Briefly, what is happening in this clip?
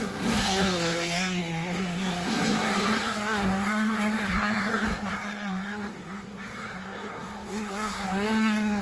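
Small 65cc two-stroke motocross bike engines revving hard, their pitch rising and falling quickly over and over with throttle and gear changes.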